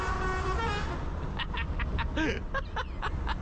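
Lorry air horn sounding a held chord of several tones, which cuts off about a second in, over the steady drone of the truck's engine and road noise in the cab. A few short sharp sounds follow.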